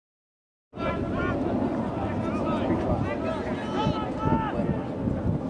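Silence for about the first second, then an outdoor rugby match on a camcorder microphone: wind rumbling on the microphone, with repeated shouts and calls from players and spectators.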